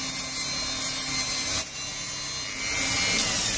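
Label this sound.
rotary tool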